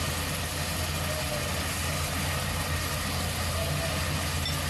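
Steady low machine hum with an even hiss above it, unchanging throughout, and one faint click near the end.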